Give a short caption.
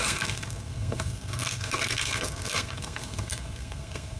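Crinkling and rustling of a foil-laminate MRE pouch being handled, with crumbled sugar cookies shaken out of it onto a stainless steel tray.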